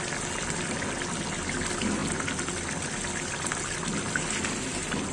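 Thick fish curry bubbling steadily as it simmers in a kadai, with many small pops; the curry is cooked down and done.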